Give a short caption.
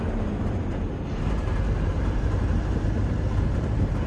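Road vehicle travelling, a steady low rumble of engine and road noise.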